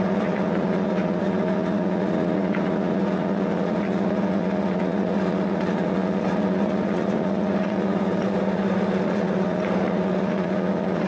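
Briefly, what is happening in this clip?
SNCF B 81500 railcar running steadily, heard on board: a constant low engine hum with a steady higher tone over it, and scattered light clicks.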